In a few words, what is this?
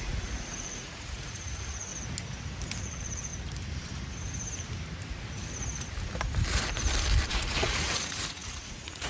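insect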